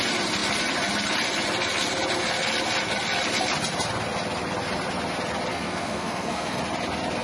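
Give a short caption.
Small 6.5 hp petrol engine running an acacia bark shredder steadily.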